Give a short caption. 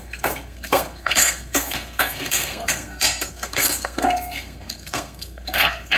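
A metal spoon clinking and scraping against a bowl as a child scoops up mixed rice.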